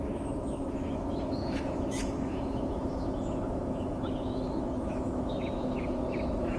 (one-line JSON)
{"title": "London, UK - Filter bed birds", "date": "2022-01-13 08:15:00", "description": "Dog walk through the filter beds capturing the sounds birdsong and occasional industry", "latitude": "51.56", "longitude": "-0.04", "altitude": "7", "timezone": "Europe/London"}